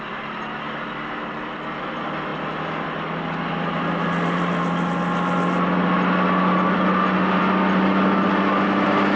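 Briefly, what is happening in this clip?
A convoy of vehicles, a lorry with a motorcycle and cars behind it, approaching on a dirt track: the steady drone of the engines grows louder throughout.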